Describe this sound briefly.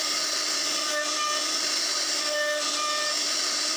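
CNC router spindle running with its bit carving a relief pattern into a wooden board: a steady whining hiss with pitched tones that swell and fade as the cutter moves through the wood.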